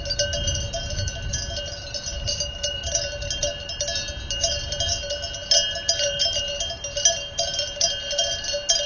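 Bells on a grazing flock of sheep clanking continuously and irregularly as the sheep move, many bells ringing at once, over a low rumble.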